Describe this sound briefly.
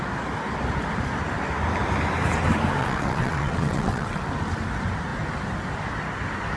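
Road traffic on a city street.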